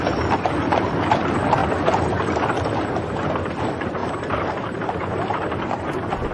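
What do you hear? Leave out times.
Added street sound.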